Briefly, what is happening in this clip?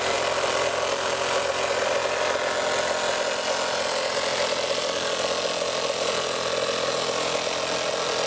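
Two-cylinder DM-1 model steam engine running fast and steady on steam, driving a small dynamo, with a continuous hiss over a steady hum.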